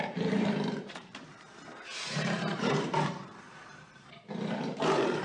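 Tiger roaring in a series of loud calls, each about a second long and about two seconds apart.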